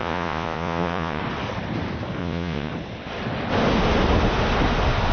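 Wind and sea rushing past a sailing catamaran under way. About three and a half seconds in it jumps suddenly louder: water churning along the hull, with wind buffeting the microphone.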